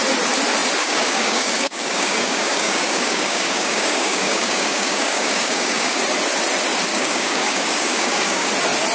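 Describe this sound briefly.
Heavy rain pouring down.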